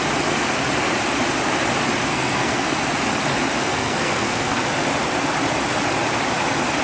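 Steady rush of water flowing through a concrete sluice gate channel.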